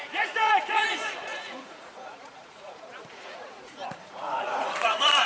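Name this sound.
shouting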